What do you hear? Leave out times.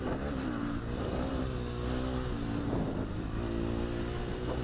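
KTM 350 SX-F four-stroke single-cylinder dirt bike engine being ridden hard, its pitch rising and falling over and over as the throttle opens and closes. Wind rushes over the microphone.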